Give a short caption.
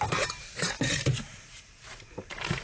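Clicks and clatter of a backpacking gas canister stove being screwed on and handled.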